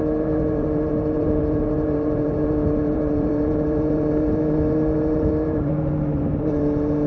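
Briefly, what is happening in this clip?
2015 Kawasaki Z800's inline-four engine with an Akrapovic exhaust, heard on board while riding.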